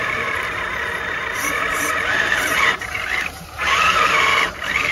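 RC rock crawler's electric motor and gear drivetrain whining under throttle, cutting out briefly about two and a half seconds in and again near the end as the throttle is let off.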